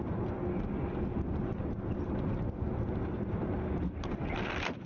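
Steady engine and road drone heard inside a vehicle's cab. About four seconds in, a loud rush of noise swells and then cuts off sharply just before the end.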